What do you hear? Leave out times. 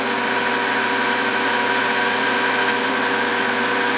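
Metal lathe running under power with a steady gear whine, and a hiss of cutting as a parting tool is fed into the stock to cut off a washer.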